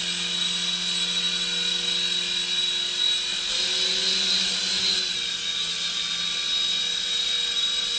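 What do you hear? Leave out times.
Silverlite Spycam 2 toy coaxial RC helicopter's electric motors and rotors spinning up with a quickly rising whine.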